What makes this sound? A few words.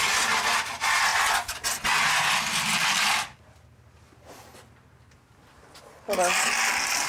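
bread peel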